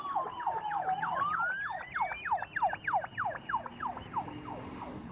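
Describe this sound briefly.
Fire trucks' sirens sounding as they respond under lights and sirens.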